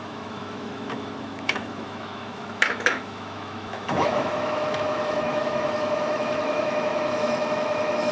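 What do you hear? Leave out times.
Metal lathe turning a metal bar: a few clicks and knocks over the spindle hum.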